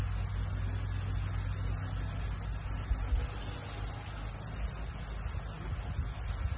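Late-summer insect chorus: a steady high-pitched trill, with a second, even higher insect call pulsing on and off about once a second. A low rumble sits underneath, with a soft bump about three seconds in.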